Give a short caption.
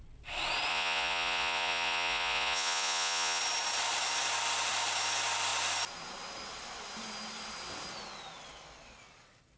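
Corded handheld electric blower switched on.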